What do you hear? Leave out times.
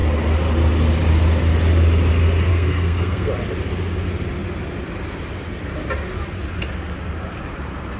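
Street traffic.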